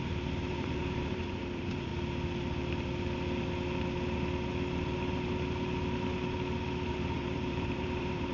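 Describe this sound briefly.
Motorcycle engine running while riding.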